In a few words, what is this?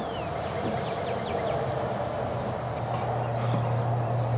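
honeybees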